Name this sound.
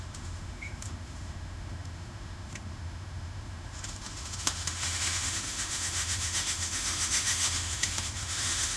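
pouring snack noodles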